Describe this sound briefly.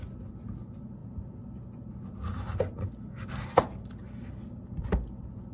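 Kitchen knife chopping a white onion and slicing a zucchini on a cutting board.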